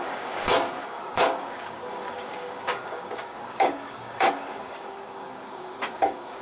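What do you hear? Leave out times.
Hammer blows on the cylinder head of a 7.3L Powerstroke diesel V8, knocking it loose from the block after the head bolts have been removed. Sharp metallic knocks, each with a short ring.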